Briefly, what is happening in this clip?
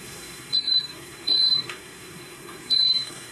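LUMME multi-cooker's control panel beeping as its buttons are pressed to set the cooking temperature and time.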